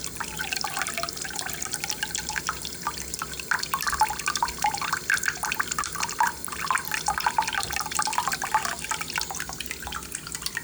Sound effects > Natural elements and explosions
Tap Water Running
A continuous soft flow of water recorded from a household tap.
atmosphere, liquid, flow